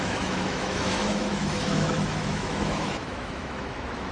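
A motor vehicle's engine running close by amid outdoor street noise, with a steady hum and hiss; the sound changes abruptly about three seconds in.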